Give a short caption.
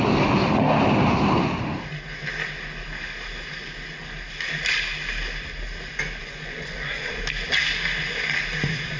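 Ice hockey play around the net.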